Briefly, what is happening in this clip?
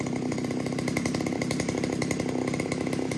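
StrikeMaster ice auger's two-stroke engine running while its carburetor mixture screw is turned in and out to lean or richen the fuel mix.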